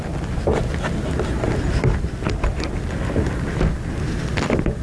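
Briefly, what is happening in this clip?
Hands fitting an iPad into a plastic mount holder and hooking its elastic bungee cords over the corners: irregular light clicks and knocks from plastic handling, over a steady low hum.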